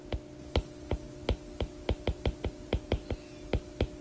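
Stylus tip ticking against an iPad's glass screen during handwriting: faint, sharp, irregular taps, several a second, over a faint steady hum.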